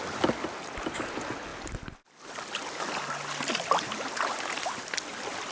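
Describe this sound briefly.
Water splashing and rushing along a sea kayak's hull as it is paddled.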